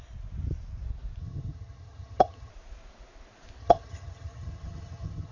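Three short plop-like pops, about a second and a half apart, fitting the title text popping onto the screen, over a low steady rumble.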